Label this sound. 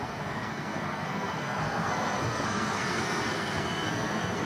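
tram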